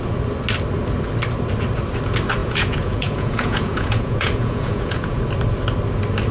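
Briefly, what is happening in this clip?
Small 3D-printed plastic gear and frame parts clicking and tapping against each other as they are fitted together by hand, in faint, irregular clicks.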